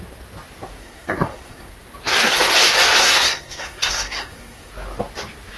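Close handling noise as fingers work a small tuft of fibre onto a gas heater's pilot and thermocouple bracket: a few soft clicks and taps, and a rustle lasting about a second near the middle.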